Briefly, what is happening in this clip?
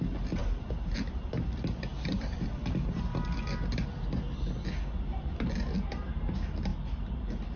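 Small irregular clicks and taps of pliers gripping and knocking against the plastic and metal parts inside an opened HIFU handpiece, over a low steady hum.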